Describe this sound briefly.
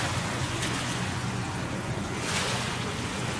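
Wind rushing over the microphone above a steady low rumble.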